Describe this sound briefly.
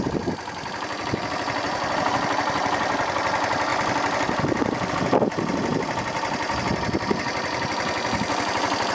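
1998 Yamaha SR125's single-cylinder four-stroke engine idling steadily.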